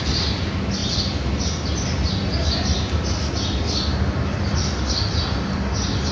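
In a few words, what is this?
marker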